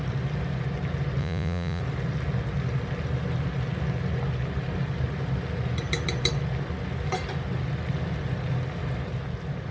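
Steady low kitchen hum, with a few light clinks of a metal spoon against a cast iron skillet about two-thirds of the way through.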